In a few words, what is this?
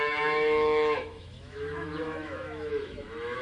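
cow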